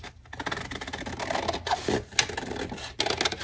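Scissors cutting through a paper napkin glued to a scrap of paper: a quiet run of snips and paper rustle starting about half a second in.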